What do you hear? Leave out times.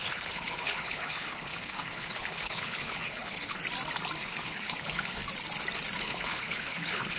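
Steady wet trickling with many small crackling ticks, from water and a heap of live small fish wriggling against a split-bamboo fish trap.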